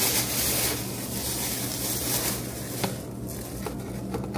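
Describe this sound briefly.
Light handling sounds: a few small clinks and stretches of hissy rustling over a steady low hum.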